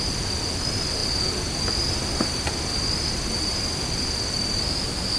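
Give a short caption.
An insect chorus of crickets trilling without a break in one high band.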